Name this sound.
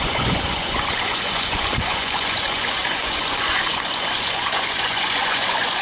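river water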